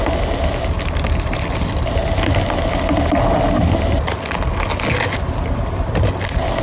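Pink foam-bead slime being squeezed and stretched by fingers, giving faint scattered sticky clicks and crackles.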